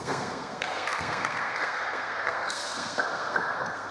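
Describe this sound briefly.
Gym-hall game noise.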